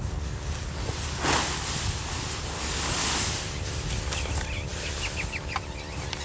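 Nylon parachute canopy rustling and swishing as it is gathered and handled, loudest in two swells early on. In the second half there are short bird chirps in the background, over a steady low hum.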